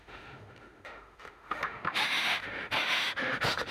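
A man sniffing hard and fast, like a sniffer dog, in a quick run of short noisy sniffs, about four a second, that starts after a quiet first second and a half.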